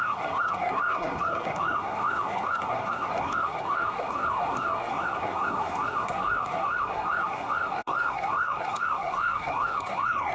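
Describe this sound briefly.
Fire engine siren in a fast yelp.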